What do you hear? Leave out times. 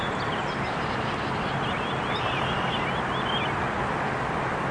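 Outdoor evening ambience: a steady hiss with a faint low hum under it, dotted throughout with many short, high chirps and peeps from small animals.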